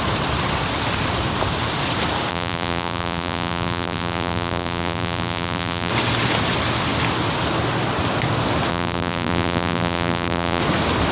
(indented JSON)
{
  "title": "Immerath, Erkelenz, Germany - Leaves blowing beside Immerath church",
  "date": "2012-11-01 13:47:00",
  "description": "Immerath is a condemned village. In around 5 years the massive Garzweiler mine will swallow this land and the motorway nearby. People are already negotiating compensation with the company concerned (RWE AG) and moving out. 4 centuries of its history will disappear utterly to exist only in memory.",
  "latitude": "51.05",
  "longitude": "6.44",
  "altitude": "96",
  "timezone": "Europe/Berlin"
}